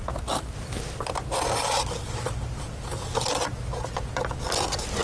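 Pencil scratching along the edge of an aluminium transom cap as it is traced onto the boat's fibreglass transom, in several short strokes.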